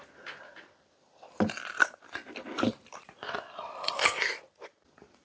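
Close-up bites and crunchy chewing of a crisp unripe green mango slice coated in wet shrimp paste, coming as irregular crackling crunches from about one and a half seconds in.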